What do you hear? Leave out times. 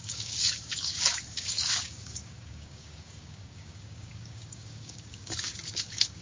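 Hands digging and scooping in wet, sloppy mud.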